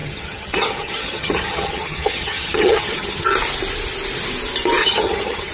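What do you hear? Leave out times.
Mutton pieces sizzling as they are stirred into hot red masala in a steel pot.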